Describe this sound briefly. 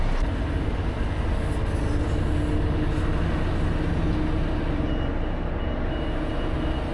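Volvo FH 460 truck's diesel engine running steadily, heard from inside the cab.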